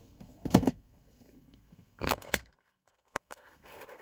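Handling noise from the recording phone being picked up: a few sharp knocks and clicks with rustling between them.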